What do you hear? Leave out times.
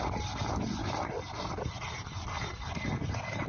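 A hard hand stone rubbed back and forth over concentrated mining sand on a flat grinding stone, a steady run of gritty scraping strokes. The sand is being ground down to a mud to free the very fine gold locked in it.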